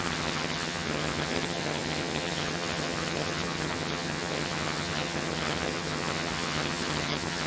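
Waterfall crashing onto rocks close to the microphone: a loud, steady rush of falling water that never lets up.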